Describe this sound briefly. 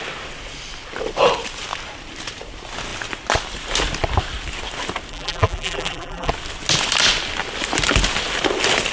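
Footsteps pushing through thick undergrowth.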